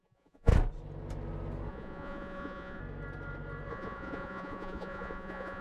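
A sharp bang as the tractor's cab door shuts, then the Kubota LX2610's three-cylinder diesel engine running steadily as the tractor pulls away on its tire chains.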